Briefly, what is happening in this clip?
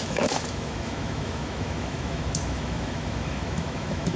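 Small clicks, taps and light clinks of hands working on a fan's plastic power plug and small metal parts.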